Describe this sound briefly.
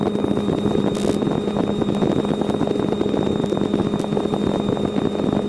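Light helicopter in cruise, heard from inside the cabin: a steady engine-and-rotor hum with a thin, high steady whine. Three faint clicks come at wide intervals.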